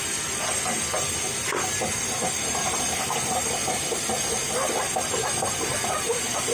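Car jack lifting the front of a Toyota Avanza / Daihatsu Xenia: a single sharp metallic click about one and a half seconds in, then a run of small irregular clicks and creaks as the body rises, over a steady hiss.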